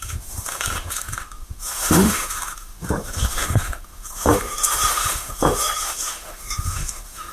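Freshly popped popcorn being poured into a glass bowl: a dry rustling of popped kernels tumbling in, broken by knocks and clinks of cookware against the bowl, the sharpest about three and a half seconds in.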